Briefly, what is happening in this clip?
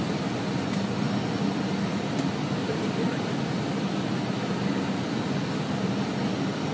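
Steady cabin noise of an airliner in flight: an even drone of engines and rushing air.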